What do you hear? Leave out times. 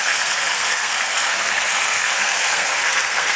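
Wet gongura (sorrel) leaves sizzling and crackling loudly and steadily as they are dropped into hot oil over a fried tempering in a pan.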